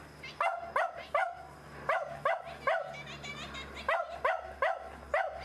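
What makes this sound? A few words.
dog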